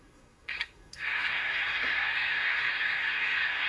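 A brief rustle and click as a 9-volt battery is connected, then, about a second in, a Passport transistor radio's speaker comes on with a loud, steady hiss of static, a lot of noise with no station. This is the set coming back to life after a missing ground connection at the first IF transformer was jumpered.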